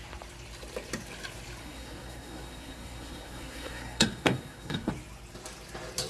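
Granulated sugar sliding out of a glass baking dish into a pan of water, a soft steady hiss, with a few sharp knocks of the dish against the pan, the loudest about four seconds in.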